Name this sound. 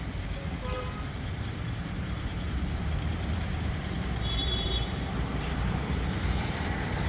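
traffic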